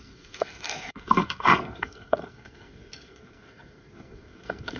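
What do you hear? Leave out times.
Food-prep sounds: scattered knocks and clinks of a knife and utensils on a wooden cutting board and against bowls and jars.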